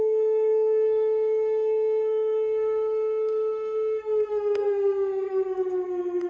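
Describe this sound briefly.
Outdoor warning siren sounding one steady tone.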